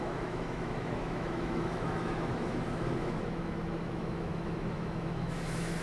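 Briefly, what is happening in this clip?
MBTA Orange Line subway train with its motor starting up and running with a steady hum under an underground platform's noise.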